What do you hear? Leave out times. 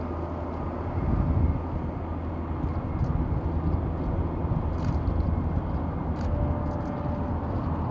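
Boeing 777-300ER's two GE90-115B turbofan engines on final approach, growing steadily louder as the airliner comes close.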